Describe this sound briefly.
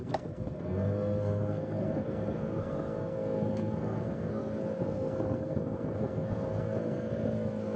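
Wind rumbling on the microphone aboard a small boat at sea, with a boat engine's steady hum.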